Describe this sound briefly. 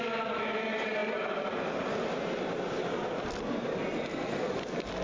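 Many voices chanting in long held notes.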